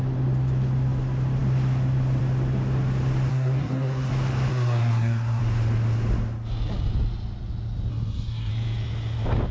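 Twin outboard motors running steadily, a low, even drone, under the rush of wind and churning wake water. About two-thirds of the way through, the rushing hiss drops away and the motor drone remains.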